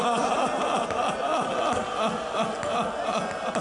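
A crowd of mourners weeping aloud: many short, overlapping falling sobs and cries, over a faint steady tone.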